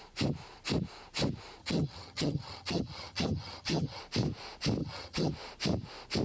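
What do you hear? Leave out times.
A woman doing Kundalini breath of fire.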